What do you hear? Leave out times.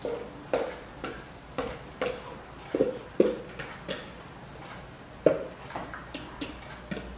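Cats eating food off the floor.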